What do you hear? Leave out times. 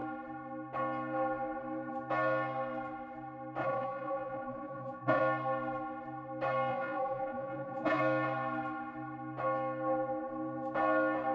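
Large church bell swinging in full peal through a high arc.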